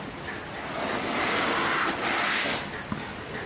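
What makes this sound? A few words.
amplifier relay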